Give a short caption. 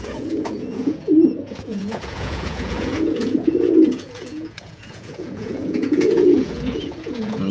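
Domestic pigeons cooing over and over, low coos overlapping one another without a break.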